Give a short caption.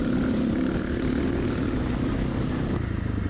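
690 cc single-cylinder enduro motorcycle being ridden off-road, its engine running under load and rising and falling in pitch with the throttle, over a steady rush of wind and road noise.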